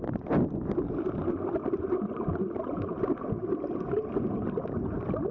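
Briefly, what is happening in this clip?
Muffled underwater water noise picked up by a camera held below the surface: a steady gurgling rush with many scattered clicks and knocks.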